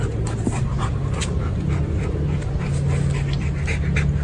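A dog panting, over a steady low hum.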